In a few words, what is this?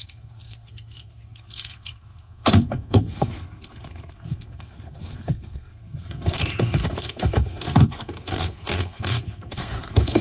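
ratchet wrench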